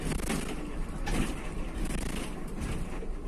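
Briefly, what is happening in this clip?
Inside a coach bus cabin, engine and road noise as the bus slows into a toll plaza.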